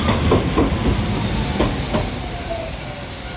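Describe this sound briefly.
Hiroden Miyajima Line trams pulling into a station, three arrivals cut one after another. Each has a rumble that swells as the car comes in, wheels clicking over rail joints, and a whine that falls in pitch as the car slows.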